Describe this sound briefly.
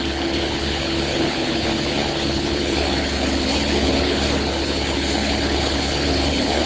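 FLY WING Bell 206 scale RC helicopter running with its rotors spinning, a steady high-pitched whine over a rotor hum whose pitch wavers as the throttle and blades are worked. Its tail rotor has been modified to cut its noise.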